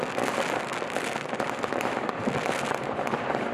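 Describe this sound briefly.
Fireworks set off all around a built-up area: rockets and firecrackers bang and crackle in a dense, unbroken stream of sharp reports, many overlapping at once, with no lull.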